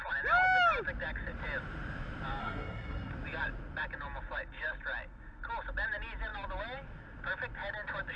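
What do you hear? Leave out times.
Wind rushing over the microphone.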